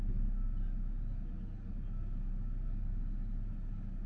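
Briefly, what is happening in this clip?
Mitsubishi Crystal Mover C810A rubber-tyred light-rail train running.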